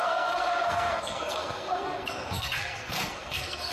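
Court sound in a basketball arena: a basketball bouncing on the hardwood floor, with faint voices and a sharp knock about three seconds in.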